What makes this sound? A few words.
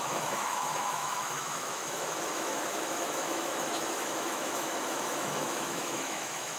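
shower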